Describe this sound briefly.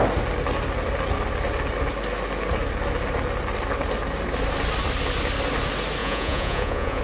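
Pot of stew boiling steadily on a gas stove as water is added from a bowl.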